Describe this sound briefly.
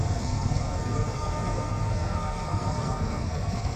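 Distant multi-tone horn of an approaching diesel locomotive.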